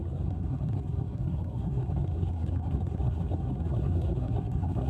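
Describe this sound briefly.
Turbocharged 383 stroker small-block Ford V8 of a Fox-body Mustang drag car, heard at its dual exhaust tips: it idles fast and steady.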